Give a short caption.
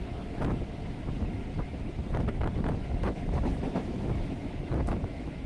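Electric suburban train running at speed, heard from inside the carriage.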